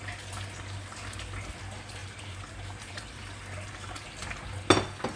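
Eggplant pieces going into a pot of coconut-milk green curry, with liquid splashing and trickling over a steady low hum. There is one sharp knock about five seconds in.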